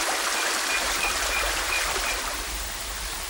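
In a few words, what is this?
ambient noise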